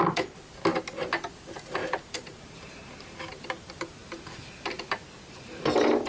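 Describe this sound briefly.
Small clicks and handling noises at a sewing machine's bobbin area as a hand-wound shirring elastic bobbin is put in and its thread drawn up and snipped with scissors. Irregular clicks throughout.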